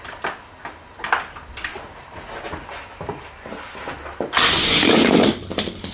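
Light clicks and rattles of die-cast toy cars on a plastic racing track, then a loud rushing noise lasting under two seconds about four seconds in.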